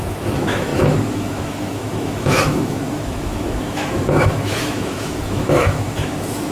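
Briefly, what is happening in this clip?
Hand embroidery in long-and-short stitch.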